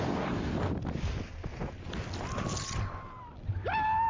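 Air rushing over a helmet camera's microphone during a fall through the air. From about halfway in, a person's drawn-out high yells follow, the loudest two near the end, each sagging slightly in pitch.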